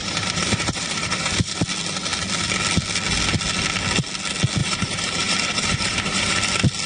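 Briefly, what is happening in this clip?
Stick welding arc burning steadily with a dense crackle and hiss, pierced by frequent sharp pops of spatter, over a faint low hum.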